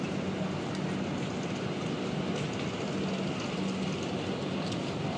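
Steady, loud train noise at a railway platform, with a low hum that drops out and comes back several times.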